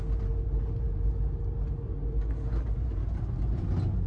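Loud cabin noise of a Chevrolet Tornado cargo van on the move: a steady engine and road rumble with a constant hum. The closed sliding side doors knock a few times in the second half, as if they were open.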